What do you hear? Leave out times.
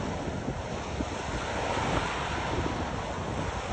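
Ocean waves washing onto a beach in a steady hiss, with wind rumbling on the microphone.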